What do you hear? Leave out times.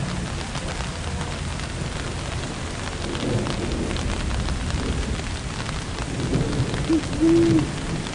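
Steady rain with rolls of thunder.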